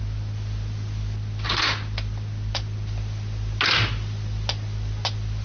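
Soft footsteps of a nun crossing a quiet room, short sharp clicks about half a second apart, with two brief rushes of noise about one and a half and three and a half seconds in, over a steady low hum.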